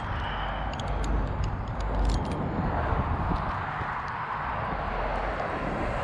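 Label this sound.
traffic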